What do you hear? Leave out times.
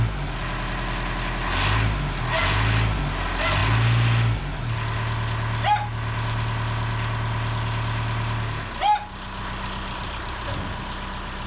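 Widebeam canal boat's diesel engine running soon after its first start in nine months.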